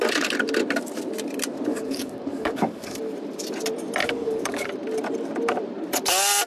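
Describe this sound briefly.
A cordless drill-driver whirring in about half a dozen short bursts as it drives screws to join cut wooden triangles, with small knocks and clicks of wood and tool being handled between the bursts.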